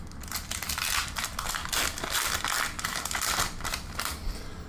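A foil Pokémon booster pack being torn open and crinkled by hand while the cards are slid out, an irregular crackly rustling.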